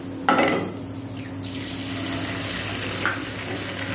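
An egg tapped open with a sharp click, then dropped into hot oil, which bursts into sizzling about half a second in and settles into a steady frying sizzle.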